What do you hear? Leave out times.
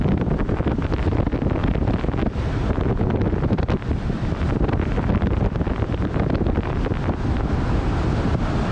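Steady, loud wind buffeting the microphone at highway speed, rumbling and crackling, with vehicle and road noise underneath.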